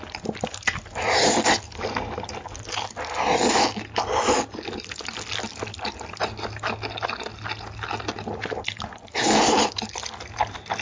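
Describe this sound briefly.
Close-miked wet food sounds from jajang ramyeon, noodles in black bean sauce: repeated short bursts of liquid, squelching noise.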